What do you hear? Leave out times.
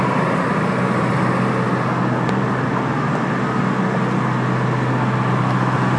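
Engine of a small self-propelled track maintenance machine running as it travels along the rails.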